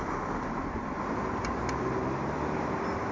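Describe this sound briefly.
Steady travel noise on a moving action camera, rumble and wind on the microphone, with a faint steady hum throughout.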